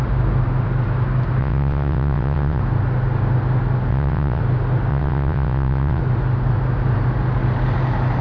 In the harbour of Skudeneshavn at a rock full with breeding seagulls on a windy summer day. The permanent sound of a ship motor nearby.
international sound scapes - topographic field recordings and social ambiences